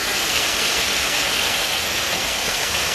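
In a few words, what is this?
stream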